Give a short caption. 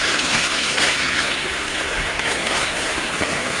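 Steady splashing and trickling of a small waterfall, a narrow stream of water dropping about 1.8 m off a clay ledge.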